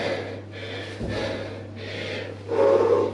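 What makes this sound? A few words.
breathing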